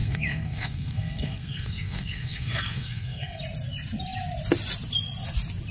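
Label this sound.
bird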